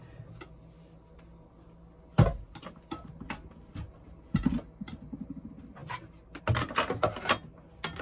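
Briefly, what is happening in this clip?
Kitchen handling in a small van kitchen.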